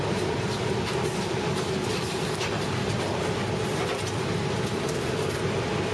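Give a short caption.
Flexo printing machine running at production speed: a loud, steady mechanical clatter with a constant hum as printed box sheets feed through to the counter-ejector.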